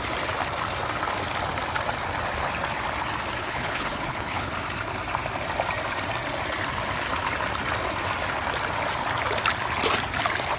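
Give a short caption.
Water in a sea turtle tank, running and splashing steadily like a stream.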